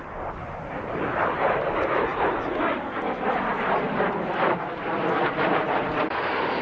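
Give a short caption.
Jet aircraft flying past overhead: a loud, steady rush of jet engine noise whose tone sweeps as it passes.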